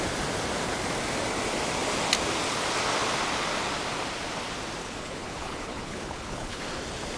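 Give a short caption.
Ocean surf washing onto a beach, a steady rush of breaking waves, with wind buffeting the microphone.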